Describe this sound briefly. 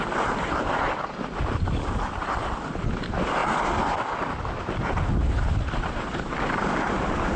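Skis scraping and hissing over packed groomed snow through a series of turns.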